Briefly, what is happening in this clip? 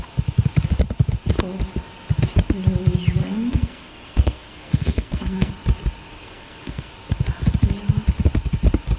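Typing on a computer keyboard: key clicks come in quick uneven bursts separated by short pauses.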